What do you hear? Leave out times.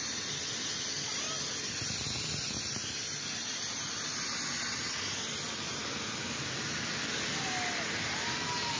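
Steady loud hiss of the air blowers in an indoor snow park.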